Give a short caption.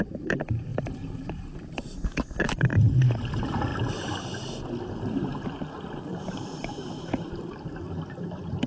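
Scuba breathing heard underwater.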